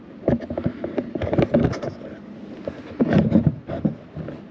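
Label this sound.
metal hardware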